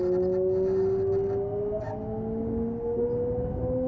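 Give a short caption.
Kintetsu 3200 series electric train's early Mitsubishi GTO-VVVF inverter whining as the train accelerates: a cluster of tones rising steadily in pitch, some dropping back and climbing again, over the rumble of the running gear.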